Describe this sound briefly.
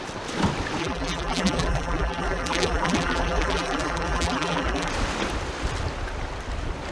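Fast shallow river water rushing over a gravel riffle.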